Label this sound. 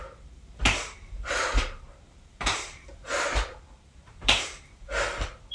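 breathing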